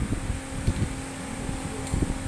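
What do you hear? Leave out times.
Steady machine hum with a constant low tone, like a fan running.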